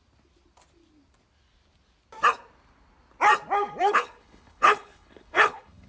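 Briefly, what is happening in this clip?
Dogs barking at a passer-by through a gate.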